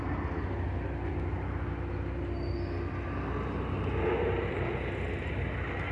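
Steady rumble of a horse-drawn carriage rolling through city streets, with traffic noise around it and a slight swell about four seconds in.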